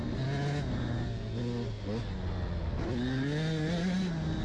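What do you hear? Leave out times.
300 cc two-stroke fuel-injected (TPI) enduro motorcycle engine being ridden hard, revs rising and falling with the throttle.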